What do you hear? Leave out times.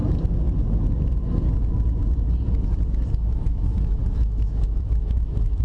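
Steady low rumble in the cabin of an Airbus A319 rolling out on the runway after touchdown, with the engines and wheels slowing the aircraft.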